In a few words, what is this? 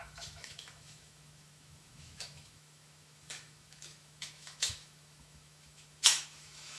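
handling noise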